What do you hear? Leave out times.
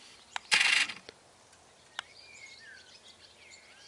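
Steel door of an Ooni Fyra pizza oven being taken off with a short scraping clunk.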